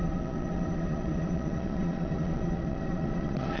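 Bell 206B III helicopter's Allison 250 turbine and rotor running steadily, heard inside the cockpit: a steady whine of several tones over a low rumble. A sharp click near the end.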